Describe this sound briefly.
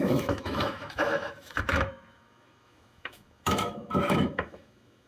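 Handling noise from desoldering a capacitor off a circuit board: scattered sharp clicks and taps, with a few bursts of scraping and knocking from the board, soldering iron and parts on the bench.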